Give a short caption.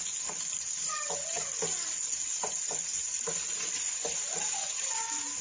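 Chopped onion and green capsicum frying in oil in a metal pot, a steady sizzle, with a wooden spoon scraping and knocking against the pot as they are stirred.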